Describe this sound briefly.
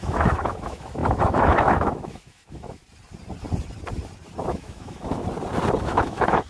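Strong wind gusting across the microphone.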